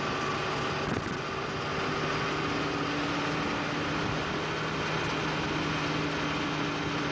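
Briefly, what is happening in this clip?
Engine drone and road noise inside the cab of a vehicle cruising on a highway.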